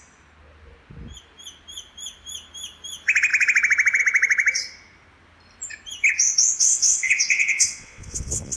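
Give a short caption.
Several birds singing in woodland, with short chirps and fast trilled phrases coming one after another.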